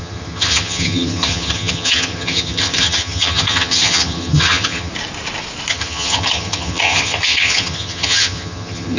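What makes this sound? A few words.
plastic packaging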